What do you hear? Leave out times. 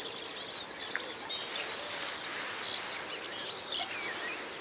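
Small songbirds singing faintly, a run of short whistled phrases and quick rattling trills, over a soft steady outdoor hiss.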